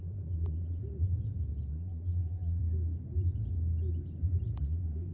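An uneven low rumble that swells and fades, with soft short rising-and-falling calls and faint high chirps over it.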